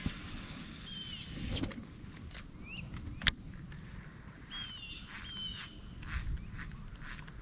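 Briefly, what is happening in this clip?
Insects droning in a steady high-pitched tone.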